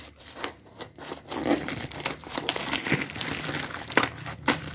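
Black plastic bag wrapping on a parcel crinkling irregularly as it is cut with scissors and torn away by hand.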